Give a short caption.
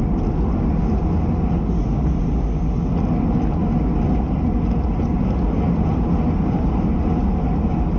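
Loud, steady wind noise on the microphone of a camera riding on a moving road bicycle.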